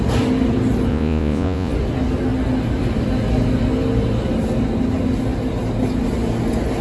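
Busy indoor store ambience: a low mechanical hum that fades in and out, with the background voices of people at the tables.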